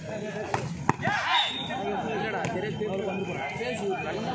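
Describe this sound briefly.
Players and spectators chattering and calling out over a volleyball rally, with a few sharp slaps of hands striking the ball.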